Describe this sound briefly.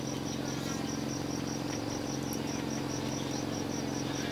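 Insects trilling in a steady, pulsing chorus, with a few small clicks in the first part.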